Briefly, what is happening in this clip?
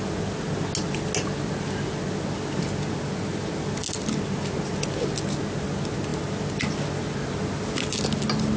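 Scattered sharp clicks and taps of a broken iPod and its loose glass front panel being handled on a glass tabletop.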